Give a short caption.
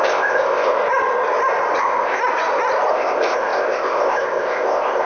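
Many kennelled shelter dogs barking, yipping and whining all at once in a constant, unbroken din.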